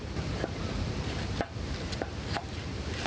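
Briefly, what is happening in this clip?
A knife cutting cabbage on a wooden cutting board.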